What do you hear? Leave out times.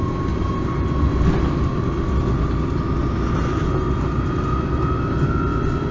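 Interior ride sound of a MAN Lion's City Hybrid bus under way. The electric drive's whine rises slowly in pitch as the bus gathers speed, over a steady low rumble.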